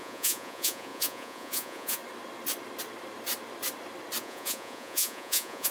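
Pump-spray bottle of I Can't Believe It's Not Butter spray being squirted in many quick, short spritzes, about two or three a second.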